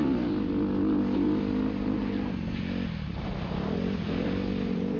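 Off-road vehicle engine running under throttle. Its pitch dips about three seconds in and climbs again near the end.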